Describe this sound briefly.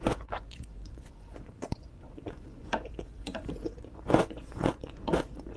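Close-miked chewing and mouth sounds of someone eating Samyang jjajang black bean instant noodles: an irregular string of wet clicks and smacks from the mouth, picked up by a clip-on microphone just below the chin.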